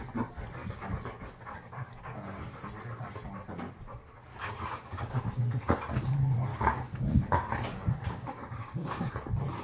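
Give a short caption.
Two dogs play-fighting at close range, growling in bouts.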